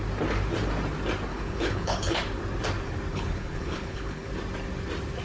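Eating and handling a seafood boil: scattered clicks and small crackles from a fork and fingers picking at crab and from chewing, with a cluster of sharper clicks a little over one and a half seconds in, over a steady low hum.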